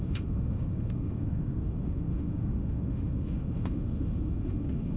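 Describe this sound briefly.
Cabin noise of an Airbus A330-900neo on final approach: a steady low rumble of its Rolls-Royce Trent 7000 engines and airflow past the fuselage.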